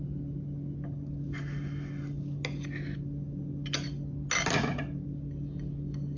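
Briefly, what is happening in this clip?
Dishes being handled on a kitchen countertop: a few light clicks and clinks of a plate against the counter and a wire cooling rack.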